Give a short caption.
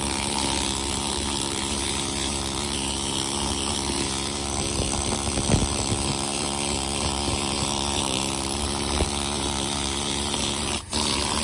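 Pneumatic needle scaler hammering rapidly and steadily against the rusty steel of a 14-bolt differential, chipping off loose rust scale.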